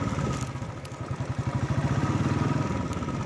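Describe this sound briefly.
Motorcycle engine running while riding over a rough dirt trail.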